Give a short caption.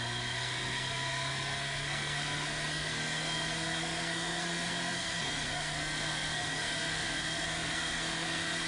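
Formula Ford race car's engine heard from the open cockpit.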